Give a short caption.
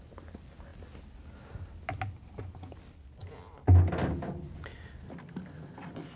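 Hands working orange spring clamps and a wire spring onto a front-load washer's rubber door bellow: light rustles and small clicks.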